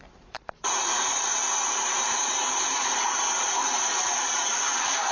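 A few sharp clicks, then about a second and a half in a loud, steady rushing noise starts abruptly from a video playing on a computer and keeps on unchanged.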